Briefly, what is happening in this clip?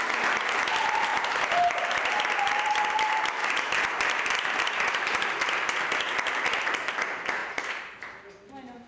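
An audience clapping loudly and steadily.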